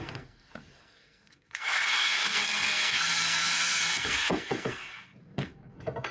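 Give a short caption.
Cordless portable band saw cutting through 12 mm steel threaded rod clamped in a vice.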